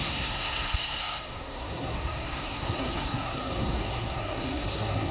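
Case 150 hp steam road traction engine running belted to a prony brake, with a fast, steady beat and a loud hiss that drops away about one and a half seconds in.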